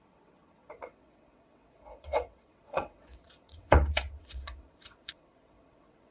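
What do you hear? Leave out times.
A few scattered clicks and knocks as the perforated steel soldering-iron barrel is handled and fitted in a lathe chuck.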